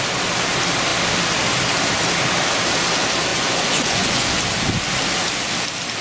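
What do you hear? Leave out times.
Heavy rain falling steadily on leafy trees and grass, a dense steady hiss.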